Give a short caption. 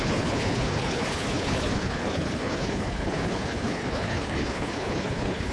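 Storm surf breaking and churning on the beach, a steady rush of heavy waves, with wind buffeting the microphone.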